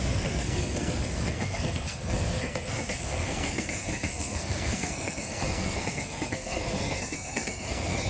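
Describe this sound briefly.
EH500 electric locomotive hauling a container freight train, approaching and passing.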